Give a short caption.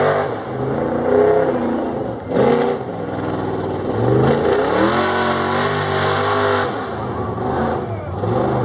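Mega truck engine revving hard in a mud pit, the pitch climbing and dropping again and again as the driver works the throttle.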